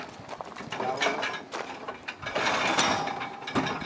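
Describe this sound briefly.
Metal boat-lift frame being handled and fitted at the trailer: scattered knocks and clicks.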